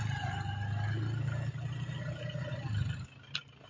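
Small motor scooter engine running steadily at low speed, then stopping suddenly about three seconds in, followed by a faint click.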